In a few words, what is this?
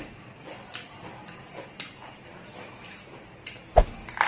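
biting vegetable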